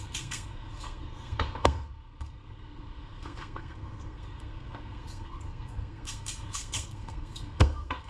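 Meat cleaver chopping fish on a wooden cutting board: two heavy chops, about one and a half seconds in and near the end, with lighter knocks and clatter between.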